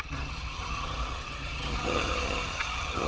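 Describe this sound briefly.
Dirt bike engine running as the bike is ridden along an enduro trail, its pitch rising and falling with the throttle.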